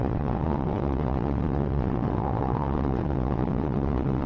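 Wind rushing over the microphone, with the KTM Duke 390's single-cylinder engine running underneath as the motorcycle rides at speed and picks up pace gently. The sound is a steady, dense rumble and rush, heaviest in the low range.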